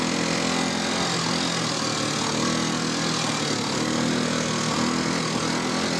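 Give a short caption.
ATV engine running steadily while the quad is under way, its note holding even, with a constant rushing noise over it.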